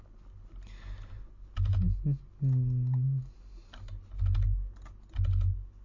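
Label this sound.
computer keyboard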